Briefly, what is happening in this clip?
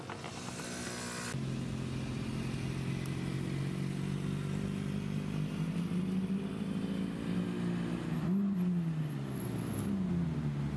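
Car engines: a car drives past briefly.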